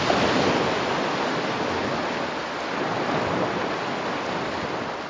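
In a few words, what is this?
ocean waves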